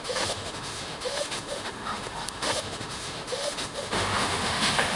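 Felt-tip marker strokes rubbing and squeaking on a large sheet of paper, a quick run of short scratchy strokes as letters and digits are coloured in; a little louder after about four seconds.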